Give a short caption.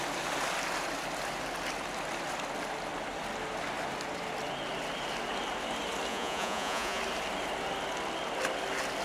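Car ferry Wight Sun passing close by: a steady rush of water churned along its hull and wake, with the low hum of its engines underneath.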